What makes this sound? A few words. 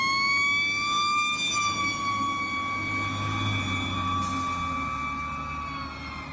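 fire truck siren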